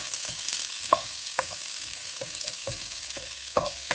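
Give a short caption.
Onion and ginger sizzling in hot oil in a wok while a spatula stirs them, with frequent sharp clicks and scrapes of the spatula on the pan.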